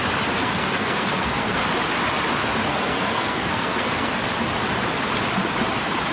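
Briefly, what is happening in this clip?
Steady rush of water flowing over the rocks and small cascades of a forest stream below a waterfall, even and unbroken, with a few faint knocks.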